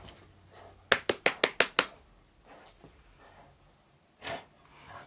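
Dog chewing and worrying a shoe: a quick run of about seven sharp clicks a second or so in, then one more near the end.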